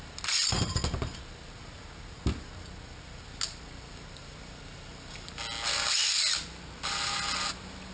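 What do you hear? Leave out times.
Cordless drill run in short bursts while a 1/8-inch bit is fitted into its keyless chuck, with a clatter of tools being handled and a click before it.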